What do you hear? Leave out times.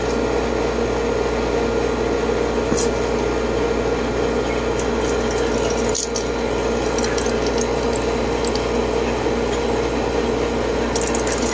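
Steady mechanical hum with a few sharp clicks and rattles from handling a steel tape measure.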